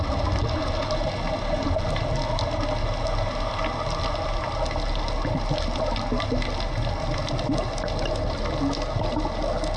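Underwater sound on a scuba dive: a steady muffled wash of water with scattered sharp clicks throughout.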